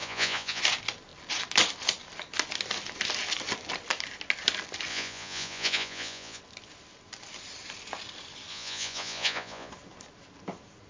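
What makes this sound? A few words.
envelope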